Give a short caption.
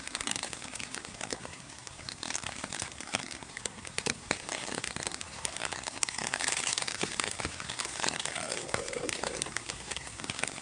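Steady rain, with many separate drops striking close by.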